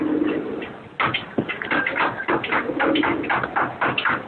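Domestic pigeons cooing, a low coo at the start and again midway. From about a second in there is a rapid run of short clicks and rustles.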